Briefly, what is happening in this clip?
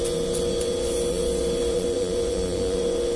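A faint, steady hum made of several held tones.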